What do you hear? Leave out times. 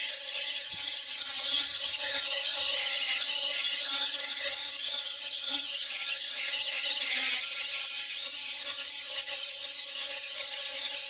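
Ryobi oscillating multi-tool running, its blade scraping old concrete off stone flagstones and out of the joints.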